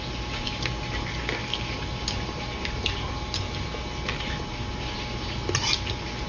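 A person eating thick chocolate rice porridge with a metal spoon: scattered sharp clicks of the spoon against the bowl and wet mouth sounds of eating, over a steady faint hum.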